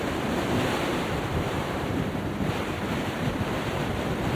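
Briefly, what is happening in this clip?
Strong wind rushing over the microphone, a steady noise.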